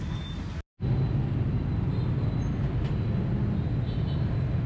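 Steady rumble of street traffic with motorbikes. It cuts out for a moment about half a second in, then goes on a little louder.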